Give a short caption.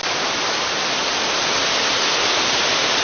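Steady rushing hiss of outdoor ambient noise, with no distinct events.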